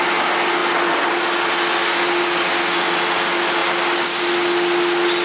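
Hydraulic power unit of a 315-ton hydraulic salt-brick press running, a steady hum over a whirring noise as the press works, with a short hiss about four seconds in.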